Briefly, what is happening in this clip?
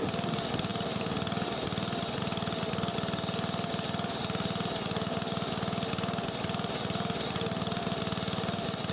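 Small gasoline engine of a towable log splitter running steadily, a constant drone with a slightly wavering hum.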